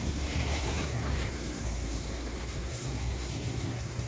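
Water running and splashing over tiled paving as the sand and mud are washed off, a steady rush with a low rumble underneath.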